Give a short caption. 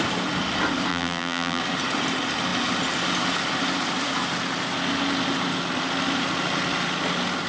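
Cat 349E excavator's diesel engine (a Cat C13) running steadily as the machine works, a constant engine hum under a wide, even hiss.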